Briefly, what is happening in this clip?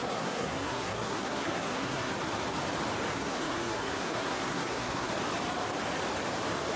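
Creek water rushing and foaming over a rocky bed inside an arched tunnel: a steady, unbroken rush.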